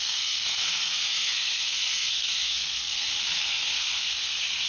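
Spiced brinjal (eggplant) slices sizzling in hot oil in a non-stick kadai: a steady frying hiss that swells about a second in as another slice is laid into the oil.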